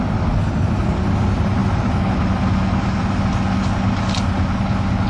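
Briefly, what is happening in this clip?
A vehicle engine idling steadily.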